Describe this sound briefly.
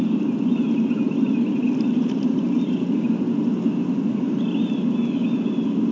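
Birds chirping in short, repeated calls over a steady low drone.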